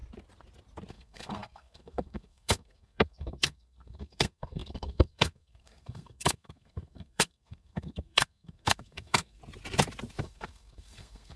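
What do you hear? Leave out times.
Pneumatic brad nailer firing again and again into plywood.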